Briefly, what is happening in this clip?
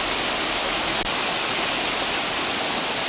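Steady rushing of water from a stream and waterfall, with no other sound standing out.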